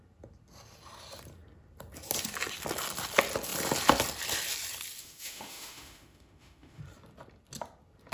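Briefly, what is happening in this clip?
A utility knife slits the clear plastic shrink wrap on a small cardboard box.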